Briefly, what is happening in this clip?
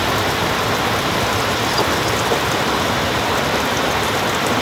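Steady rain falling, an even hiss with a few faint drop ticks.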